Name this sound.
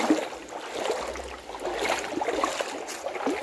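water splashing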